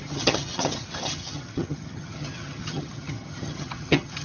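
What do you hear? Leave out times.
Scattered rustling, crinkling and rubbing of vinyl pinstripe tape as it is peeled, pressed and smoothed onto a truck fender with a paper towel, with short knocks and a steady low hum underneath.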